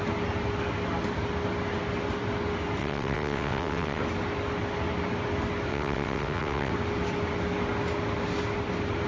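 Steady running noise inside a moving cable-hauled BART Oakland Airport Connector car: an even rumble with a steady hum-like tone held throughout.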